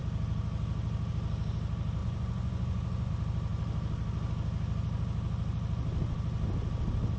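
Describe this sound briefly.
Kawasaki Vulcan 1700 Voyager's V-twin engine running steadily as the motorcycle cruises slowly.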